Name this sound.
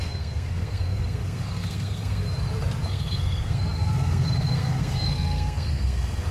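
background noise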